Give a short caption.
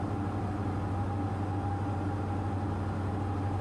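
Diamond DA42 twin-engine propeller aircraft in flight, heard inside the cockpit: a steady drone of engines and propellers with a low hum and a few steady higher tones that do not change.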